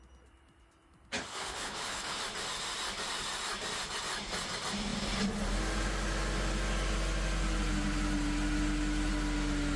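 Mercedes-Benz M271 Kompressor four-cylinder engine starting for the first time after a timing chain kit replacement. It starts up suddenly about a second in and settles into a steady idle about five and a half seconds in.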